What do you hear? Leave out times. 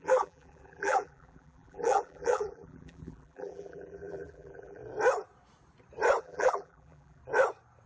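A dog barking, about fifteen short barks at irregular intervals, several coming in quick pairs.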